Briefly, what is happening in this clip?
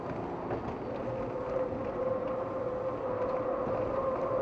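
A car driven hard through a tight course of markers, heard from inside the car: engine and tyre noise.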